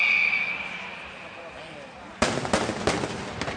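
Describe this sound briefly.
Aerial fireworks shells bursting.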